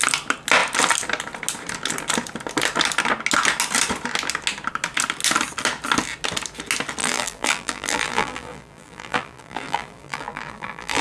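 Clear plastic blister packaging crackling and clicking as hands pull an action figure free of it: a dense run of sharp crackles that thins out to a few clicks near the end.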